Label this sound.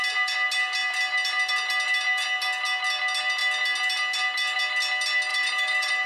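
level crossing bell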